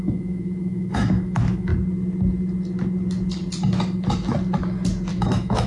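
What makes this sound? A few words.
diamond painting pen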